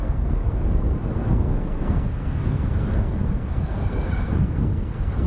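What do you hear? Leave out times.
Steady wind rush and rumble on the microphone of a moving motorcycle, with engine and road noise underneath.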